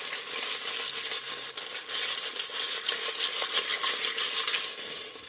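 Clams cooking in oil in an open stainless steel pot: a busy sizzle full of fine crackles and clicks of the shells against the metal, dying away near the end.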